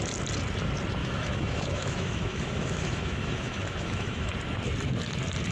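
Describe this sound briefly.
Open wood fire crackling with scattered small pops, under a steady hiss of spotted doves sizzling in their juices on a hot stone slab.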